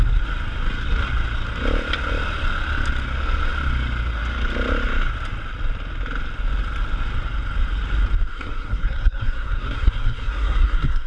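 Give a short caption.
Enduro dirt bike engine running steadily as the bike rides a rough trail, with rattling, clattering and knocks from the bike.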